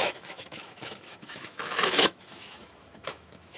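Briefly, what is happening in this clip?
Black corrugated, cardboard-like scrapbooking paper with a kraft core being torn by hand in several rips.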